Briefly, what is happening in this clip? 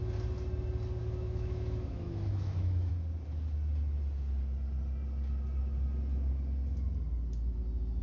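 Engine and drivetrain of a 2007 Orion VII 30-ft transit bus running, heard from inside the bus.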